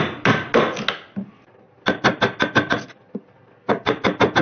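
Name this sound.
tapping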